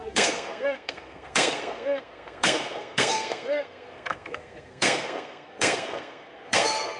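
Seven handgun shots fired at an uneven pace, each followed about half a second later by the short ringing clang of a steel target being hit.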